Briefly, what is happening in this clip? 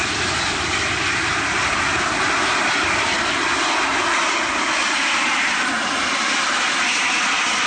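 Small jet turbine engines of a jet-powered hoverboard running at a loud, steady roar with a thin high whine.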